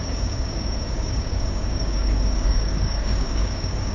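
An insect singing: one steady, unbroken high-pitched trill, over a faint low rumble.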